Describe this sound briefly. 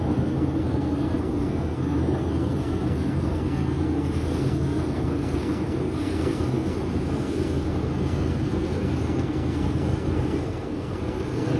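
Vaporetto water bus under way: its engine running steadily, with water rushing past the hull and wind on the microphone.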